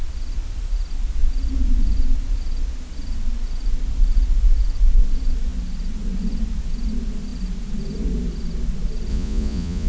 wengen, silence and bell at night
in the night, a little wind, a distant cricket, a church bell, silence
soundmap d - social ambiences and topographic field recordings